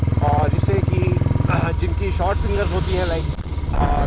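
Royal Enfield Classic 350's single-cylinder engine running through an aftermarket exhaust while the bike is ridden, a steady low note whose pitch shifts about halfway through.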